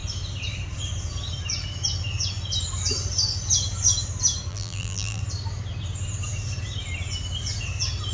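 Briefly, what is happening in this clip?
Small songbirds singing fast, high-pitched phrases of rapidly repeated notes in bursts.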